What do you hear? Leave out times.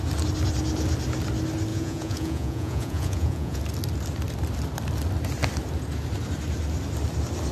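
Steady rustling hiss of a dry, leaf-covered wood.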